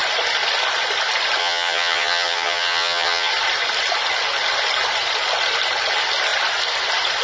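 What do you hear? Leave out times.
Waterfall: falling water rushing steadily in an even, unchanging hiss, with little deep rumble.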